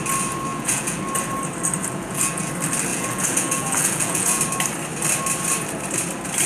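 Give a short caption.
Shopping cart rolling and rattling across a concrete store floor, a steady noise over the store's background hum.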